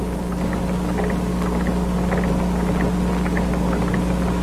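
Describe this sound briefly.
A steady low hum with faint, irregular ticks.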